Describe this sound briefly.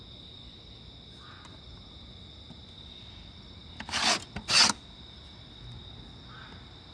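Fox barking far away.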